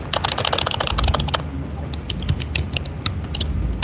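Typing on a computer keyboard: a fast run of keystrokes in the first second and a half, then slower, scattered keystrokes.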